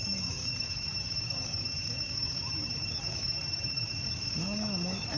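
Steady high drone of insects, holding two even pitches without a break. Near the end, a person's voice rises and falls briefly beneath it.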